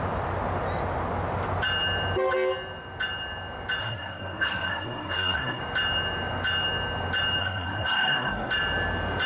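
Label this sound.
train bell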